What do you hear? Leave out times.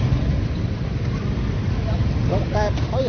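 Busy outdoor market ambience: a continuous low rumble of motorbike and traffic engines, with scattered snatches of distant voices and chatter.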